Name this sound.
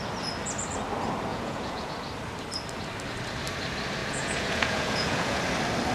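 traffic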